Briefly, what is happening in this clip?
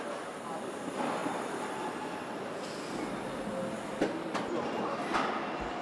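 Car assembly-line factory noise.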